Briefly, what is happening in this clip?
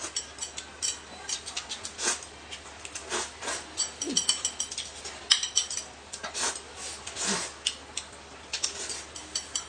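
Chopsticks clicking and scraping against a plate while noodles are eaten from it, with mouth sounds of eating between the irregular sharp clicks.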